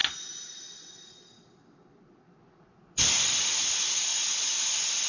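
Ayrtekk air-driven booster pump cycling while it boosts an air rifle's air tube to about 4,000 PSI. A hiss of compressed air fades away over about two seconds, with one small click. Then, after a short pause, a loud steady hiss of air starts and cuts off sharply about three seconds later.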